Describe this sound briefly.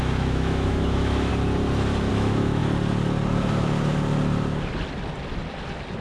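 Inflatable dinghy's outboard motor running steadily under way.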